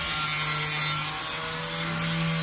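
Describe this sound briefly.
A power tool runs under load with a loud hiss over its steady motor hum.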